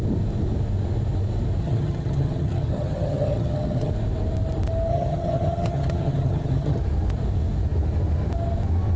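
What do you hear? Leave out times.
Zurich VBZ tram running, heard from inside behind the driver's cab: a steady low hum with an electric motor whine that rises in pitch as the tram picks up speed.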